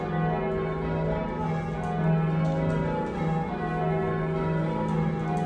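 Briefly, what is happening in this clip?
A heavy ring of six church bells cast by John Taylor & Co in 1925 (tenor 19-3-14 in E-flat), rung full-circle by hand ropes. The bells strike one after another in a steady, unbroken rhythm, their tones overlapping, heard from the ringing chamber below.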